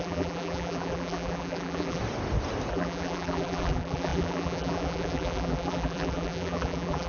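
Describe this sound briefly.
Surf washing onto a sandy beach, a steady rush of breaking and receding waves, with wind buffeting the microphone in low, uneven gusts.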